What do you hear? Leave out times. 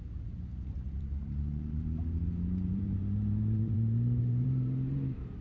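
A motor engine running with a low hum.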